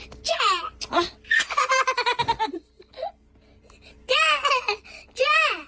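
A young boy laughing: a short laugh, then a long run of quick even laughs, and two more high-pitched laughs near the end.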